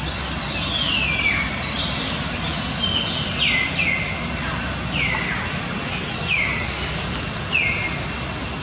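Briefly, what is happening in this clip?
Birds chirping.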